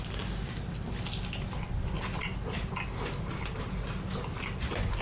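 Two people biting into and chewing sauced chicken wings, with faint wet mouth sounds and small scattered clicks over a low room hum, and a slightly louder sound about four and a half seconds in.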